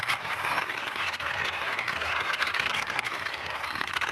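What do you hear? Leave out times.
Steady rush of wind and wheel-on-rail noise from a double-decker express train running at full speed, with the microphone out in the slipstream beside the coach.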